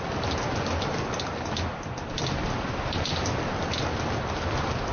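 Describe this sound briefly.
Recorded rain on a porch: many separate raindrops dripping and ticking, layered over a steady rain hiss.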